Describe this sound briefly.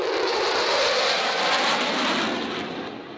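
F-16 Fighting Falcon jet engine on a fast flyby.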